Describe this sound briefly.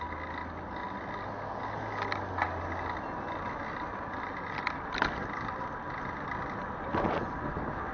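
City street traffic heard from a moving bicycle: a steady rush of road noise.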